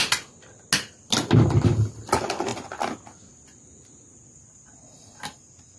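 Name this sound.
shotgun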